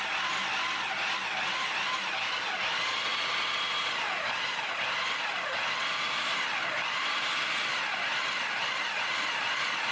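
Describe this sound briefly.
Food processor motor and blade running steadily, cutting shortening into flour and salt, with a faint wavering whine over the noise.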